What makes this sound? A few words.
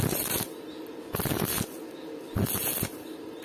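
welding arc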